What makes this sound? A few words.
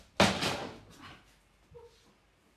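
knocks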